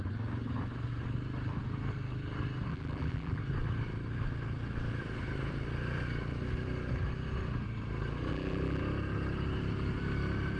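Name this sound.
ATV engine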